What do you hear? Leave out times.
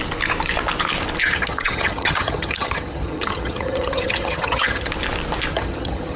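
A corgi biting and chewing raw bok choy, in three spells of crisp, wet crunching with short pauses between.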